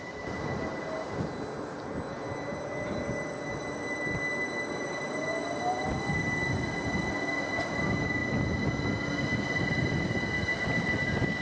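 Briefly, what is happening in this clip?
London Overground Class 378 electric multiple units running past on the rails.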